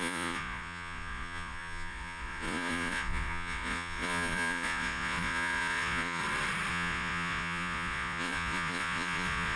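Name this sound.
dirt bike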